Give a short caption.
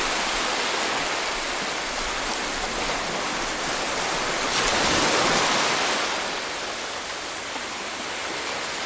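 Small waves breaking and washing up on a sandy shore.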